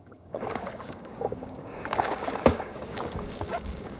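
Water splashing and sloshing against the side of a small fishing boat as a walleye is netted, with a few light knocks on the boat and one sharper knock a little past halfway.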